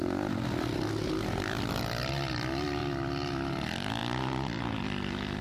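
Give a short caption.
Several small off-road motorcycle engines, pit bikes and enduro bikes, running and revving at once, their overlapping pitches rising and falling.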